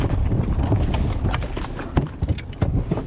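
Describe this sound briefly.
Wind buffeting the microphone, with irregular knocks and clatter from gear being handled on an inflatable boat.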